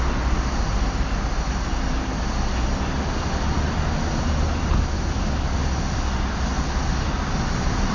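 Steady road traffic noise with a deep rumble, and one sharp knock about five seconds in.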